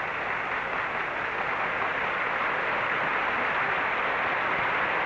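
Large theatre audience applauding, starting suddenly just after the start and continuing steadily.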